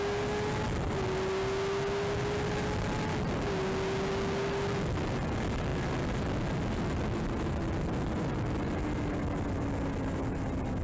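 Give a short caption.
Kawasaki Ninja ZX-6R inline-four engine at track speed under heavy wind rush.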